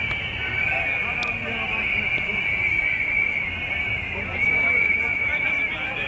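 Street protest march crowd: a dense mix of chatter and noise from many marchers, with a steady, slightly wavering high-pitched whine running through it.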